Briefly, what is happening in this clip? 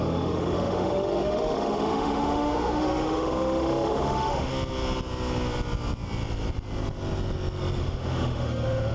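Honda VTR1000 SP1's 90-degree V-twin engine on a race track, heard from a camera on the bike, its revs rising and falling repeatedly through gear changes and corners.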